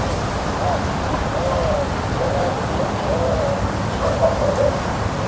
Calle, Mercedes, Buenos Aires, Argentina - Casa
En el patio de la casa donde viví mi infancia.
16 June, 15:00